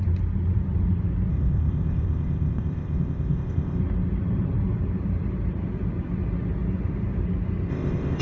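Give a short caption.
Steady low rumble of a taxi driving through traffic, heard from inside the car's cabin, with motor scooters all around.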